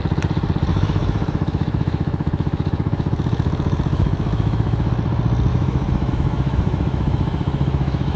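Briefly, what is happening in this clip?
Tractor engine running steadily with a fast, low chugging while it pulls a roller through a flooded rice paddy.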